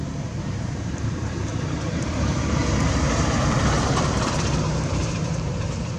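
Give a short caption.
A motor vehicle drives past.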